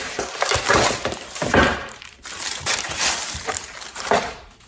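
Clear plastic wrapping crinkling and rustling as a tray is pulled out of it and out of a cardboard box, with scattered knocks of handling; the loudest is a sharp knock a little under two seconds in.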